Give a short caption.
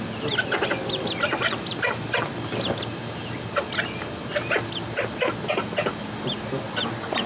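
Call duck ducklings peeping, mixed with repeated short quacks from an adult call duck.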